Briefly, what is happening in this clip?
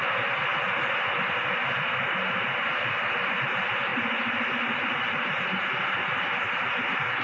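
Mack TerraPro truck's diesel engine running steadily in a shop bay, heard as an even rushing noise with no clear beat and no change in level.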